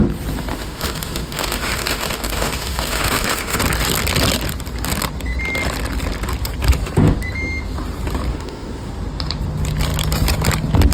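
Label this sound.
handling noise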